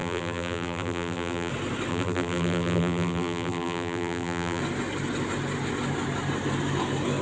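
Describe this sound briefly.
Tractor-driven multicrop thresher running at working speed.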